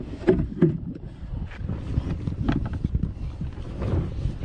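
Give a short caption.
Irregular rubbing and bumping against an inflatable boat's PVC tube while it is being handled, with wind rumbling on the microphone.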